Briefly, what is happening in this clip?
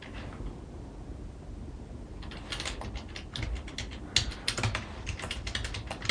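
Typing on a computer keyboard.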